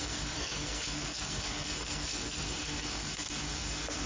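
Felt-tip marker scratching on paper in quick short colouring strokes, about three a second, faint, over a steady low hum.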